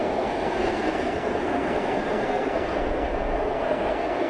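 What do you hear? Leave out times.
Heritage red passenger carriages of a steam-hauled train rolling past on an elevated track, their wheels running steadily over the rails.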